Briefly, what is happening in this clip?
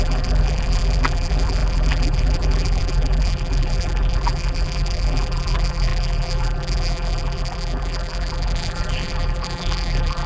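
Steady high-pitched insect chorus with a fine, rapid pulse, over a low rumble.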